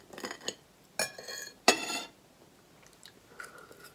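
Metal knife and fork clinking and scraping against a ceramic plate while food is cut, in a few short bursts. The loudest is a ringing clink about one and a half seconds in.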